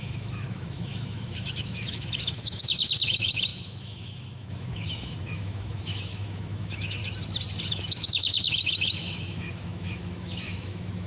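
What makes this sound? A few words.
bird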